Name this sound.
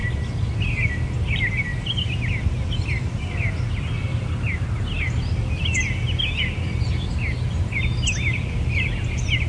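birds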